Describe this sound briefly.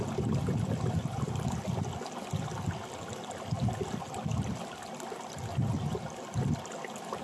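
Shallow mountain stream trickling over rocks.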